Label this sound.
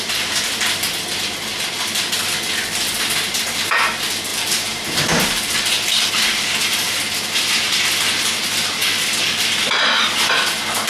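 frying rice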